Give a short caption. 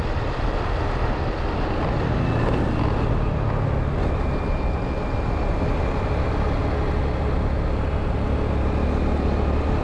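Motor scooter being ridden on the road: its small engine runs steadily under a heavy, low rush of wind on the microphone.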